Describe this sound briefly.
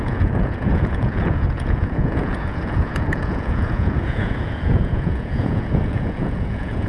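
Wind buffeting the microphone of a handlebar-mounted camera on a mountain bike riding a rough dirt track, with the bike and its tyres rattling over gravel.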